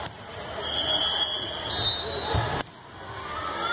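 Referee's whistle blown for the serve: a steady high tone held for about a second and a half that steps up in pitch before stopping, over spectators' voices in a gym hall. A ball thud follows just before the end.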